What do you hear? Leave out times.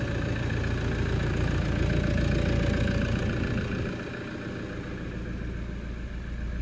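Toyota 1KD-FTV 3.0-litre four-cylinder common-rail turbodiesel idling steadily on one of its first runs after being swapped into the truck.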